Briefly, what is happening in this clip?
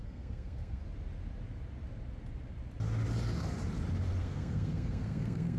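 Steady low rumble of city road traffic.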